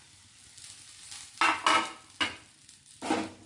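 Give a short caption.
Makhana (fox nuts) frying in desi ghee in a pan with a soft sizzle.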